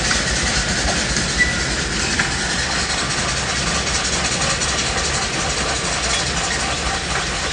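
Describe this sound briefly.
Steam traction engines driving past at a walking pace: the steady running of the steam engine together with its steel wheels rolling over the brick road.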